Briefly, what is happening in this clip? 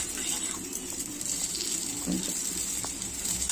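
Egg batter sizzling steadily in hot oil in the cups of a cast-iron kuzhi paniyaram pan.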